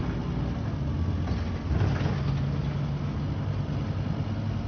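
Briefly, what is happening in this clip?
Diesel engine of a single-deck bus heard from inside the saloon, idling steadily.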